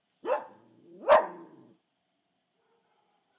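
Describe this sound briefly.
A small spaniel barking at someone passing outside the window.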